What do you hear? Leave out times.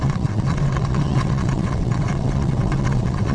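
Steady cabin noise of a Boeing 777-300ER climbing, heard from a window seat: the drone of its GE90 engines under climb power mixed with rushing airflow, heaviest in the low end and unchanging.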